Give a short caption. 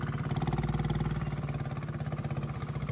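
Single-cylinder air-cooled diesel engine, taken from a generator, running a miniature Peterbilt truck as it drives off. Its note swells and eases with the throttle.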